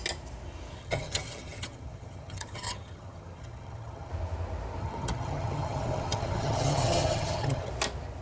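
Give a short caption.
Small plastic clicks and scraping as a thin metal pick works at the pickup roller inside an HP LaserJet P1102 laser printer.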